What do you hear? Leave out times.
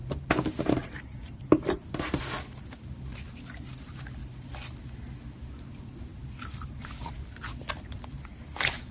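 Thick magenta slime being pressed, stretched and squeezed by hand, giving sharp sticky clicks and pops.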